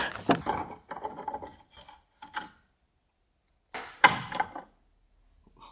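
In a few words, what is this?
cordless drill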